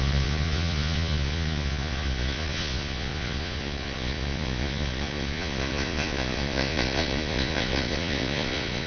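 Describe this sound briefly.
A long freight train of covered hoppers, boxcars and tank cars rolling steadily past, its wheels clattering over the rail joints in a continuous rumble.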